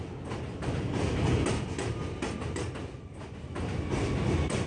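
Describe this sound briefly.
R160 subway train pulling out of the station.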